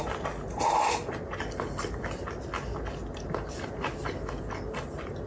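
A person slurping instant cup noodles, two short slurps in the first second or so, then quiet chewing with small wet mouth clicks.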